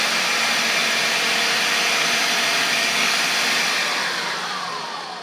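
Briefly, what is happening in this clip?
Countertop food processor motor running on its dough setting, working flour and egg into pasta dough.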